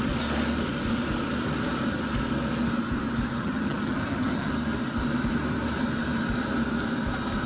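Steady roar of a commercial wok burner's gas flame under a wok of water at a rolling boil, with a constant low hum.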